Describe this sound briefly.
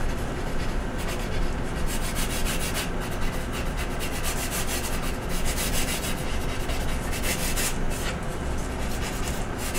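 Blue pencil sketching on an 11 by 17 drawing board: faint, irregular scratching strokes of pencil on paper as the lines are laid down.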